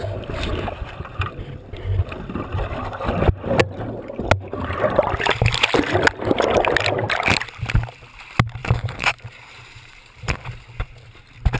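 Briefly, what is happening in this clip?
Sea water sloshing and splashing over a GoPro in its waterproof housing at the surface, muffled and coming in uneven surges.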